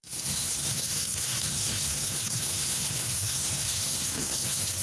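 Pieces of pekasam ikan sultan, fermented fish, frying in oil in a steel wok: a steady crackling sizzle, after a brief cut-out just after the start.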